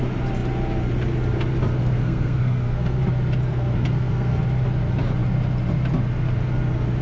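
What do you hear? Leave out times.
The 130-horsepower McCormick MC130 tractor's diesel engine is running at a steady, even drone under load, heard from inside the cab as it pulls a 32-disc harrow through dry soil.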